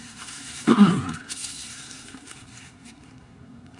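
Cables and plastic rustling and crinkling as a cassette Walkman and its headphone leads are handled on bubble wrap. About half a second in there is one short, loud sound that falls steeply in pitch.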